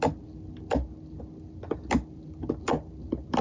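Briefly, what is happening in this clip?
Slime being kneaded and squished in the hands, giving irregular sharp clicks and pops.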